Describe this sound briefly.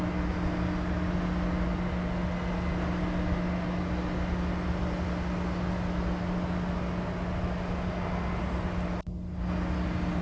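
Cummins LTA-10G1 turbocharged inline-six diesel engine of a 200 kW generator set, running steadily at its governed 1,800 rpm with an even, constant hum.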